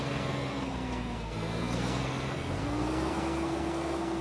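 Vehicle engine sound running steadily, its pitch slowly sagging and swelling, rising about halfway through and dipping again near the end. It carries on unchanged after the hand-pushed toy vehicles leave the picture, so it is an engine sound laid over the video rather than anything the toys make.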